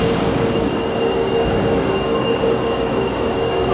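Osaka Metro Chuo Line subway train running in the underground station: a steady rumble and hiss with a constant hum under it. A higher whine sets in right at the end.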